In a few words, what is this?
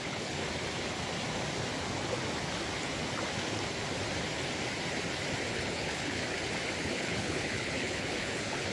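river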